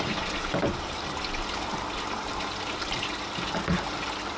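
Steady running and trickling of water circulating through a backyard aquaponics system, with a few light knocks from plastic tubing being handled against the bin.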